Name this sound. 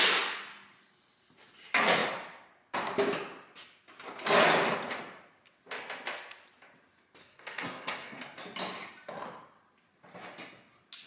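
impact wrench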